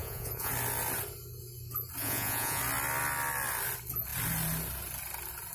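Pegasus industrial overlock sewing machine running with a steady motor hum as fabric is fed through it. Near the middle, a long call that rises and then falls in pitch sounds over the hum.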